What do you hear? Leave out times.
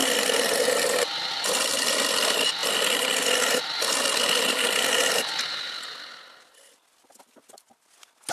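Wood lathe running while a hand-held turning chisel cuts a spinning wooden rod: steady scraping over the lathe's running sound, with short breaks as the tool lifts off the wood.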